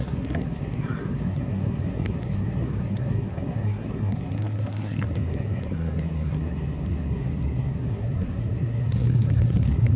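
Spinning reel being wound while playing a hooked carp on light line: a steady low whirring rumble from the reel's gears that grows louder near the end.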